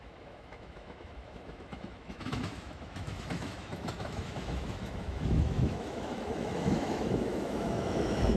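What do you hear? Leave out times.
An R211A New York City Subway train pulling into the station and braking to a stop. The wheels clatter over the rails, and the propulsion whine falls steadily in pitch as the train slows. A steady low hum follows while it stands.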